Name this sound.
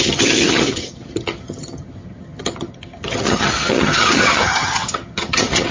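mahjong tiles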